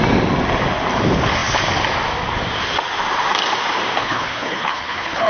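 Steady rushing noise of air over a helmet-mounted camera microphone while skating on ice, heaviest in the first half.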